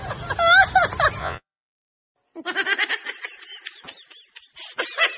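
People in a crowd laughing and giggling in short rapid bursts, broken by about a second of dead silence one and a half seconds in, after which the laughter picks up again.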